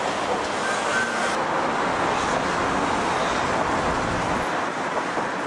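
Steady road-traffic noise from passing cars.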